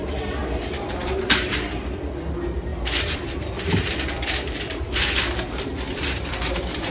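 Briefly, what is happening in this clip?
Aluminium foil crinkling in short rustles as it is handled after being lifted off a frying pan, over a steady low hum, with a bird cooing in the background.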